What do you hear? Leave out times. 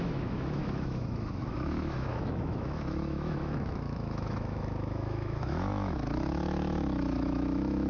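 Dirt bike engine running under load on a trail ride, its pitch continually rising and falling with throttle and gear changes.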